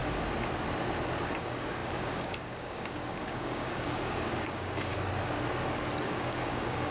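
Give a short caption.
Outdoor air-conditioning condensing unit running: a steady compressor and fan hum, with a few light metallic clicks and taps from tools at the service valves.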